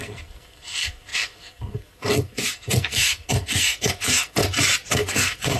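Scissors cutting through pattern paper: a faint run of short snips, sparse at first, then coming about three a second from about one and a half seconds in.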